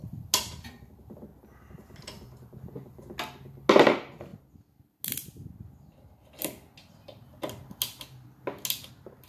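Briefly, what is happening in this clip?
Ratcheting box-end wrench clicking as housing bolts on a small water pump are turned out.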